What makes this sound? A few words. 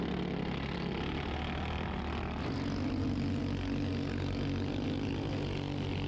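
boat engine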